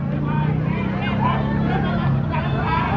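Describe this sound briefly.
Crowd of spectators chattering and calling out, many voices overlapping.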